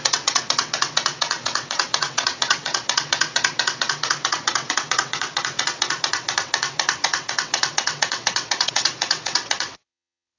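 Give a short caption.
A swimming toy frog in a shallow sink of water.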